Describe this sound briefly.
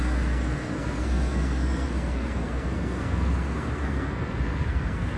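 Street traffic.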